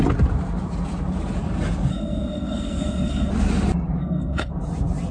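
Rustling of a paper sandwich wrapper being handled, over a low steady hum, with one sharp click near the end.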